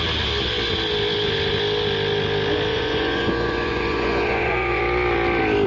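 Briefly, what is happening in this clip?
A 49cc two-stroke pocket bike engine running on a newly fitted XRM110 carburettor. The revs dip and pick up again a few times.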